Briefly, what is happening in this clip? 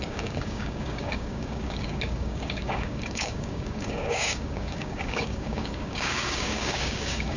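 Close-up eating sounds of a person biting into a hamburger and chewing it: wet mouth sounds with many small clicks.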